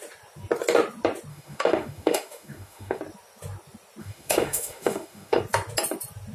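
Kitchenware clinking: a utensil knocking and tapping against bowls and dishes in a string of separate clinks, the loudest about half a second in and again around four and a half seconds in.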